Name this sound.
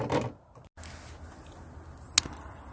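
handling noise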